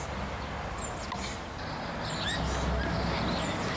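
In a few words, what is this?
bird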